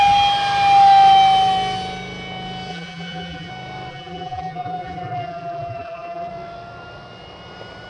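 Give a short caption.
Electric motor and propeller of an RC park jet running at a high-pitched whine, its pitch stepping up and down with the throttle while the model is held by hand.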